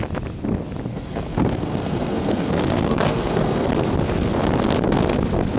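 Wind rushing over the microphone of a camera carried on an RC slope glider in flight, with no motor sound. The rush grows louder over the first two and a half seconds, then holds steady, with scattered crackles of buffeting.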